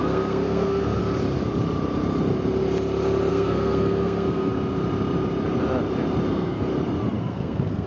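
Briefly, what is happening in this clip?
Motorcycle engine running steadily on the move, its note drifting gently up and down with the throttle, over a rush of wind and road noise.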